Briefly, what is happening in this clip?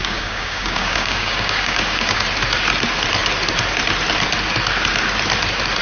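HO-scale model trains running on Kato Unitrack: a steady rushing of wheels on rail with rapid fine clicking over the track joints.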